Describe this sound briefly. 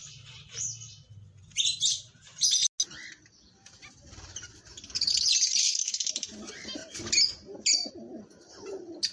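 Small cage birds in an aviary chirping.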